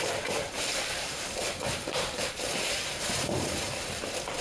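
A spoon scraping and clicking irregularly in a plastic tub as damp, alcohol-wetted powder is stirred and pressed together, with one sharper knock about two seconds in.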